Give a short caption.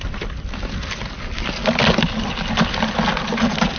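Irregular knocks, clicks and rattles from handling a baited crab pot and the hardback crabs caught in it.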